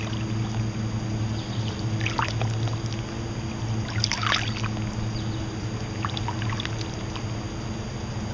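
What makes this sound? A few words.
lapping water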